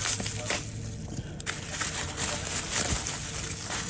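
Light handling noises: a few sharp clicks, the loudest under a second in, and some soft rustling as a knife and its packaging are picked up and turned over.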